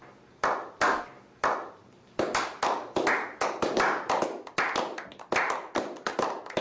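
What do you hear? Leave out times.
A slow clap by a small group of men.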